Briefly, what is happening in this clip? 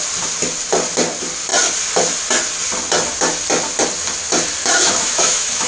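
Steel ladle stirring and scraping onion-tomato masala in an aluminium kadai, clicking repeatedly against the pan, over a steady sizzle of frying in oil.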